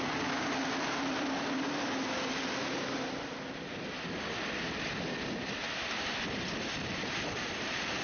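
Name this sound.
freight train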